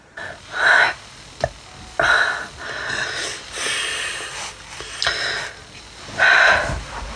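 A person breathing close to the microphone: several audible breaths and sighs, the loudest about half a second in and near the end, with a single small click about one and a half seconds in.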